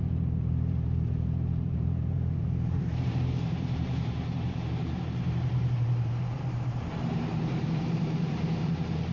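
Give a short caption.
Cummins 5.9 diesel engine of a Dodge Ram pickup, heard from inside the cab while driving, with a steady low engine note that shifts in pitch several times as engine speed changes.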